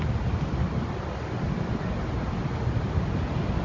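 Steady low rumble of outdoor ambience with no distinct events.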